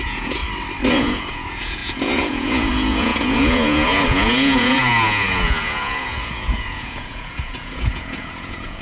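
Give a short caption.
Onboard sound of a GasGas 250 four-stroke enduro bike's single-cylinder engine, revved up and down in bursts while picking through a muddy, rutted climb.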